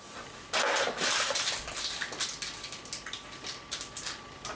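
Plastic snack wrapper crinkling as it is handled and opened: a loud crackle about a second in, then scattered smaller crinkles and clicks that die away near the end.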